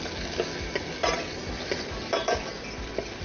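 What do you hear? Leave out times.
Vegetables sizzling as they brown in butter in a small saucepan. A spoon stirs them, clinking against the pan now and then.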